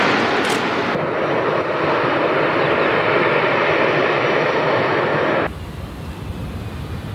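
Jet airliner engine noise, a steady loud rush without distinct tones. The sound changes abruptly about half a second in, then drops sharply about five and a half seconds in to a quieter, lower rumble.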